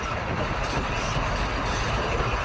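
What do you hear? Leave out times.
Steel driving wheels of D&RGW 491 rolling on the rail of a continuous curve, heard close up at the fourth driver: a loud, steady rolling grind with scattered clicks.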